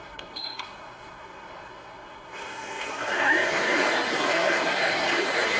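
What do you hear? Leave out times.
Q5 robot vacuum cleaner being switched on at its panel: a few button clicks.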